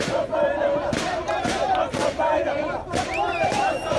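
Crowd of protesters chanting slogans together, with a sharp beat about twice a second keeping time.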